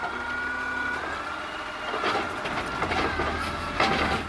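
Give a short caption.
Garbage truck working a pickup: its diesel engine revs up and down to drive the hydraulics.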